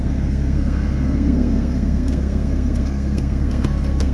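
Motorhome engine idling steadily, a low even rumble heard from inside the coach, with a few faint clicks in the second half.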